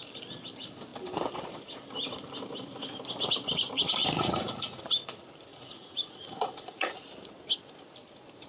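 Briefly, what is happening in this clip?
Small songbirds at a feeder: several short bursts of high chirps and twitters, with the flutter of wingbeats as birds fly in and land.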